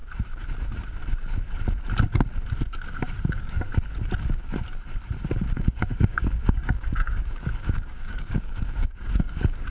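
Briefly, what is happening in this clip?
Mountain bike clattering down a rough dirt trail, picked up by a chest-mounted GoPro HERO3: a dense, continuous run of knocks and rattles as the bike and tyres hit bumps, over a low rumble.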